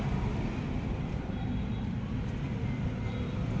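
Shibaura D28F compact tractor's four-cylinder diesel engine running steadily, a low, even rumble with no revving.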